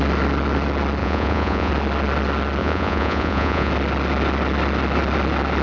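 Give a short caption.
Heavy diesel engine of a fire truck running steadily at constant speed: a deep, unchanging hum with a broad rush of noise over it.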